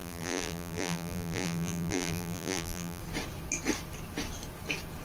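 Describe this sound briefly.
Chewing a mouthful of crunchy Oreo cookie.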